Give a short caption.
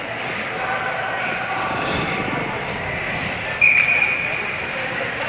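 Hockey rink ambience during a stoppage in play: distant players' voices and calls echoing in the arena, with scattered light clicks of sticks and skates on the ice.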